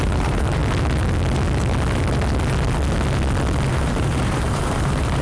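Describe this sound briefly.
Steady low rumble with a hiss over it, the propellers of the camera drone and the wind on its on-board microphone.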